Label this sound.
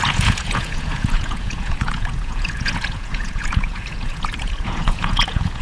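dog swimming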